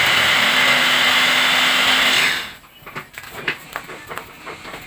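A steady, loud hiss of rushing air with a faint low hum under it, cutting off sharply about two and a half seconds in, followed by a few light knocks and taps.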